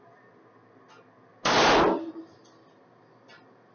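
A single pistol shot from a SIG P226 Elite chambered in .40 S&W, firing a 180-grain Federal HST round, about one and a half seconds in, with a short ring-out after it.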